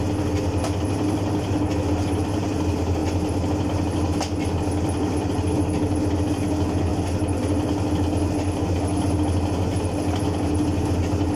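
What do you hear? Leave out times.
Motor-driven dough-sheeting roller machine running steadily as dough sheets are fed through its rollers: a constant mechanical hum.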